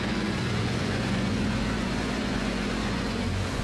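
Boat engine running steadily with a low, even hum; it stops near the end.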